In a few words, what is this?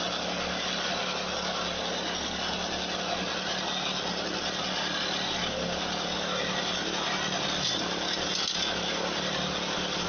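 flail mower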